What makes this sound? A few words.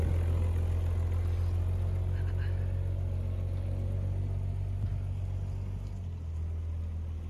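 armoured car engine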